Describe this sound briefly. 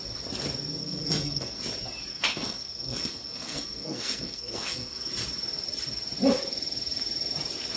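Steady high-pitched insect trill, like a cricket.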